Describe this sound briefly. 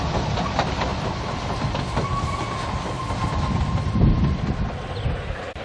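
Narrow-gauge steam railway carriages rolling along the track: a steady rumble with a few clicks of the wheels over rail joints and a thin, steady wheel squeal on the curve.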